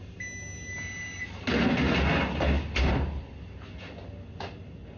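A pan of baked cornbread is pulled out of the oven and set on the gas stove's grate with a scraping clatter, then the oven door shuts with a sharp bang about three seconds in.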